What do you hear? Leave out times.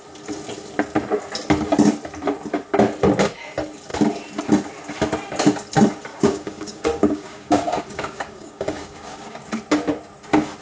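Dishes being washed by hand in a kitchen sink: water running and splashing, with frequent short knocks and clinks of dishes and a plastic colander being handled.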